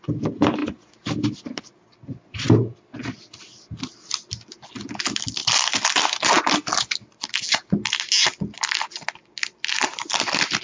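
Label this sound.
card pack wrapper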